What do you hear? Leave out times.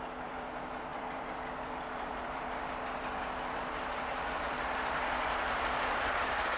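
LNER A4 Pacific steam locomotive No. 60009 Union of South Africa approaching at speed with its train, its rumble growing steadily louder.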